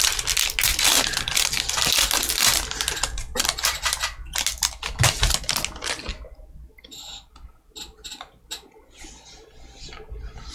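Foil Panini Select soccer card pack being torn open and crinkled in the hands, a dense crackling for about seven seconds. It then drops to faint ticks and rustles as the cards are slid out of the wrapper.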